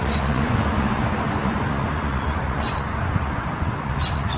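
Steady low outdoor rumble with a few short, high bird chirps over it.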